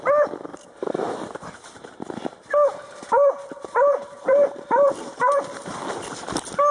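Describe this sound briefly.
Beagle giving tongue on a rabbit's scent trail.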